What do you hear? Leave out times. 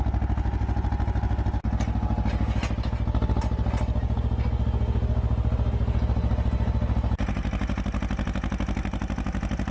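Ursus C-330 tractor's two-cylinder diesel engine running steadily under load while pulling a single-tine subsoiler through heavy clay.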